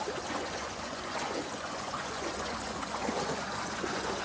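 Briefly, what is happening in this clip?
Flood water sloshing and swishing around the legs of a person wading in waders.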